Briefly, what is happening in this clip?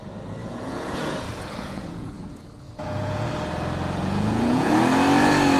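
Vehicle engine revving hard under load in soft sand.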